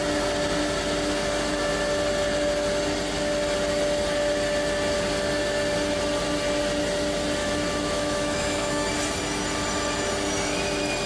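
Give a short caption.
Sudiao S1-4 four-head CNC router running: its spindles hold several steady whining tones over the rush of dust extraction through the hoses on the heads.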